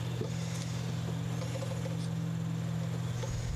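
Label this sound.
machine hum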